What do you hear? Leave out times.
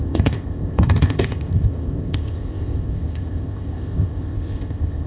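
Tiny plastic building bricks (Daiso Petit Block) clicking and snapping together under the fingers.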